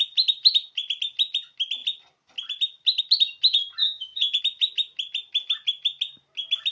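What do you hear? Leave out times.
Aviary songbird singing.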